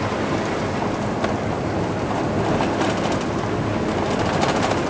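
Dodge pickup truck driving, heard from inside the cab: a steady mix of engine and tyre noise on a wet dirt road.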